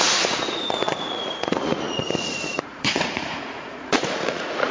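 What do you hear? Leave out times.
Ardi 100% Feu Fire Color I, a 15-shot 20 mm firework battery, firing.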